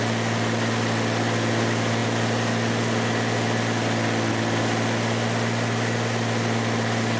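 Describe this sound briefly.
Single-engine light aircraft's engine and propeller droning steadily, heard from inside the cockpit, over a constant rush of air.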